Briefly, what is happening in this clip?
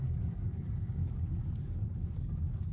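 Volkswagen sedan's engine and tyre rumble heard from inside the cabin while driving slowly.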